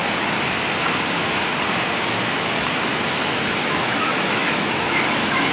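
Steady rushing of a waterfall, an even roar of falling water with no breaks.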